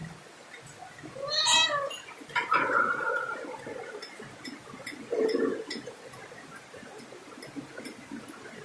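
A cat meowing: three calls, the loudest about one and a half seconds in with a rising-then-falling pitch, then two more around two and a half and five seconds in. Faint light clicks are scattered between them.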